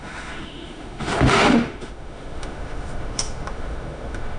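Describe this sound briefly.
Hard objects knocked and set down.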